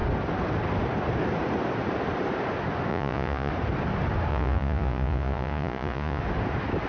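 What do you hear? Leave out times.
Boeing 747's four jet engines at takeoff power.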